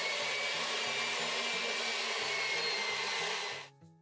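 Electric stand mixer running at speed, beating egg whites in its steel bowl: a loud, even motor whir with a steady whine, which stops abruptly near the end.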